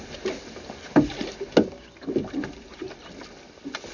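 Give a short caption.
Scattered knocks and thumps on an aluminum fishing boat as people shift about and handle a fish aboard.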